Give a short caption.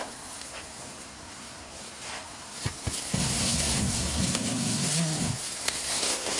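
Plastic and metallic-foil deco mesh rustling and crinkling as it is handled and pushed into a wreath.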